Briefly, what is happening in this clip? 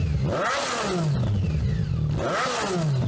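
Yamaha MT-09's three-cylinder engine free-revving through a Scorpion Serket Taper exhaust.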